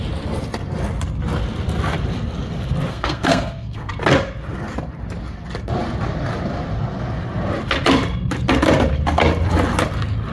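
Skateboard wheels rolling on concrete with a steady low rumble, broken by sharp clacks of the board hitting the ground as tricks are popped and landed: two about a second apart near the middle, then a quick cluster of four or five near the end.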